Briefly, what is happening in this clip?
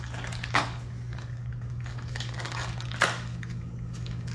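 Handling noises: rustling and crinkling with a few sharp clicks.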